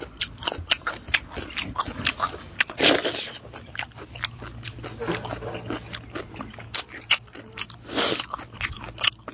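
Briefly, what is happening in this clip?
Close-up eating sounds of a person eating fried fish head with his fingers: wet chewing, lip smacks and sharp crunchy clicks throughout.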